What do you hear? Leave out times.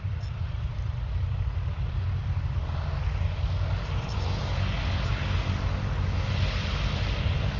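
Douglas DC-6's four Pratt & Whitney R-2800 radial piston engines running, propellers turning, as the airliner rolls along the runway.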